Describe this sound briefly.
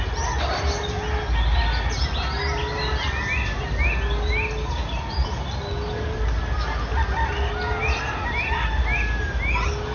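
Emerald dove cooing.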